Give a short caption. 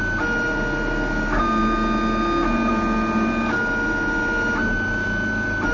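Lulzbot TAZ 6 3D printer's stepper motors whining as the print head moves.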